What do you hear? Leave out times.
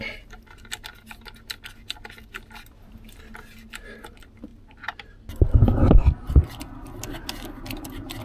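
Light, scattered clicks and ticks of small parts and tools being handled.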